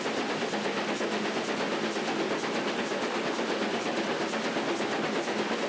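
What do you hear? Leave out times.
Steam locomotive working hard, a fast, even run of exhaust beats heard from an open window of a carriage behind it, with a rush of wind and running noise.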